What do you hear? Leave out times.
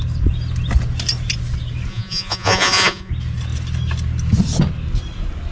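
Hand tools and small metal hardware clinking and knocking during work on a carburetor's throttle linkage.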